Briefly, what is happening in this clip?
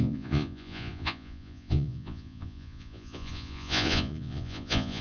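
A metal baking tray handled in an Oster toaster oven, sliding and knocking against the rack and door: a run of irregular clicks, knocks and short scrapes over a low steady hum.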